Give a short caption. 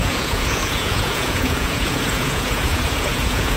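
Shallow creek water running steadily over stones.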